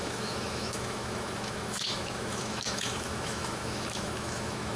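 Close-miked eating of chicken wings: a few short crisp bites and mouth clicks, about two and three seconds in, over a faint steady hum.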